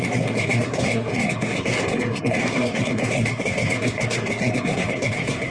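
A car engine running at a steady idle.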